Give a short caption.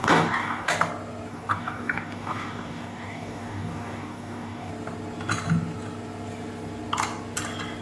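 Scattered plastic clicks, knocks, rattles and scrapes as a Scarlett steam iron's plastic housing is taken apart by hand, with a steady low hum underneath.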